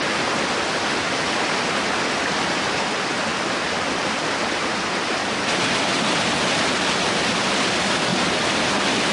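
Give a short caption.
River rapids and a small waterfall rushing over boulders.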